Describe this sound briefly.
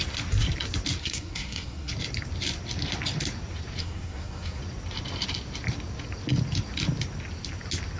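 Cat eating its breakfast: faint, irregular chewing with scattered small clicks.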